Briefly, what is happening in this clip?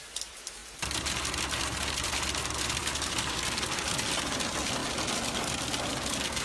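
Heavy rain pouring down, heard in three stretches that switch abruptly from one to the next. The first is quieter, with scattered ticks of drops, and the last is the loudest.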